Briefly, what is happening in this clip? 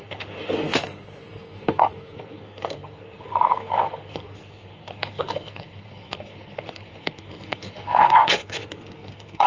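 Handling sounds of a leather handbag: scattered clicks, taps and rustles as it is moved about and its flap opened, with a few short, louder scuffs.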